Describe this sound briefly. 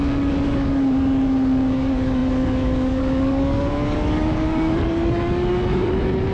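Sport motorcycle engine heard from the rider's seat while under way.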